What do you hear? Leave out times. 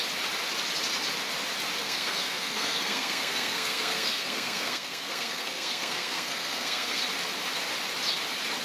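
Steady rain falling onto a shallow puddle and wet gravel, an even hiss with small sharp drop splashes standing out now and then.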